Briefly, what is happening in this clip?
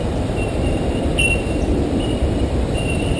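Bush creek ambience.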